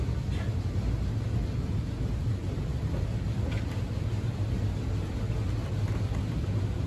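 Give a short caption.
Steady low rumble of a steam-hauled excursion train rolling along the track, heard from aboard, with a few faint clicks.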